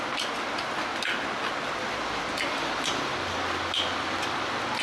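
Eating a crispy fried bread-coated cheese ball: scattered sharp crunches and mouth clicks over a steady hiss, the loudest about four seconds in as it is bitten.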